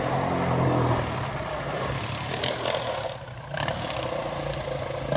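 Motorcycle engine running as it is ridden, dropping briefly about three seconds in before picking up again.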